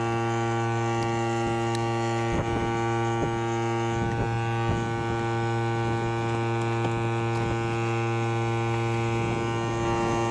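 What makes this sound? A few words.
steam cleaner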